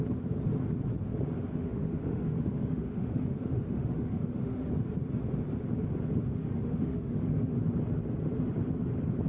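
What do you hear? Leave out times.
Car interior noise while driving: steady engine and road rumble, mostly low in pitch and even in level.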